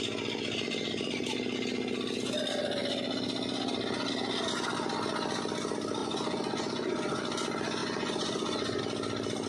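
An engine running steadily, a constant mechanical drone with a fast, even beat.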